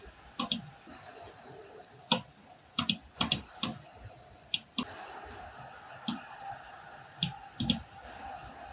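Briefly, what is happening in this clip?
Computer mouse clicks and laptop keyboard keystrokes.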